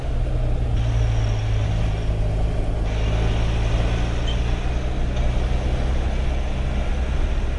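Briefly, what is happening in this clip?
Motorcycle engine running steadily under way, mixed with wind and road noise.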